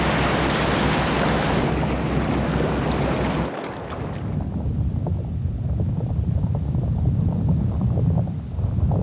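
Underwater ocean ambience: a steady rushing hiss that changes abruptly about three and a half seconds in to a lower, duller rumble with faint scattered clicks.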